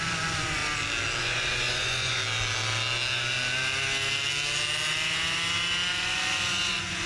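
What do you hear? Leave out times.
Racing kart engine heard on board at race pace, its pitch climbing along the straights and falling off when the kart slows for corners, several times over.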